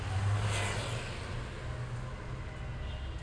Someone singing opera and street traffic
Barcelona, Spain